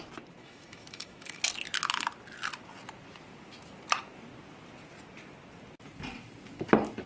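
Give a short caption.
Pastry dough being mixed and kneaded by hand in a wooden dough bowl.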